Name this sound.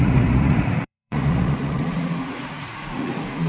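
vehicle engine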